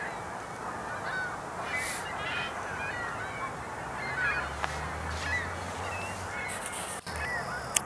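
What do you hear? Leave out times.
A flock of geese honking and calling continuously, many overlapping calls at once.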